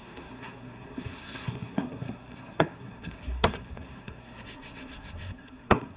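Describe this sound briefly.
Small condiment shakers set down and slid about on a wooden table: scattered light knocks and clicks with some rubbing.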